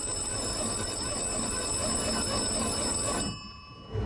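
Old black railway desk telephone's bell ringing continuously for an incoming call, cutting off about three seconds in.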